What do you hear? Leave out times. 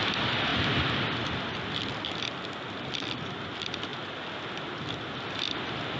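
Strong wind rushing steadily over the nest cam's microphone, with a handful of short clicks and snaps from a bald eagle shifting sticks in its nest.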